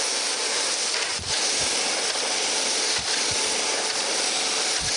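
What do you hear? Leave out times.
Surface grinder wheel making very light finishing passes across a steel straight edge under a coolant spray mist: a steady hiss of wheel and mist. A few soft low thumps come in the first part.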